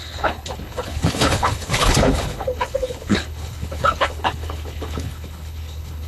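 Domestic hens and a rooster clucking softly as they feed, with scattered short pecking clicks and rustles. There is a louder rustle about one and a half seconds in.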